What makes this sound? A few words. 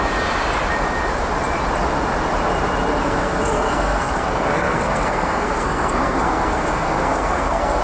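traffic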